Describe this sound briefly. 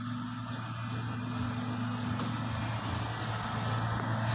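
Diesel engine of a Socofer rail maintenance vehicle running light along the track: a steady low engine drone that grows louder as it comes past.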